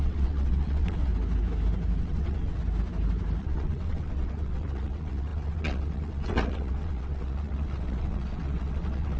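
A heavy diesel engine running steadily with a low rumble. A little past halfway there are two short, sharp noises in quick succession.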